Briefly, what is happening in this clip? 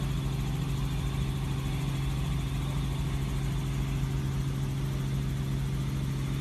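Helicopter running steadily in flight, heard from inside the cabin: a constant low drone with a faint high whine above it.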